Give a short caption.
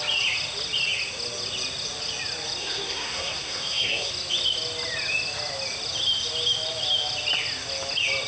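Outdoor ambience: insects trilling steadily at a high pitch, with many short, falling bird chirps.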